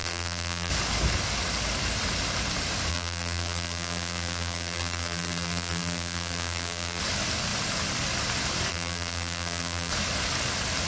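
Fountain jets spraying and splashing in a steady hiss, over a steady low engine-like hum, with one brief thump about a second in.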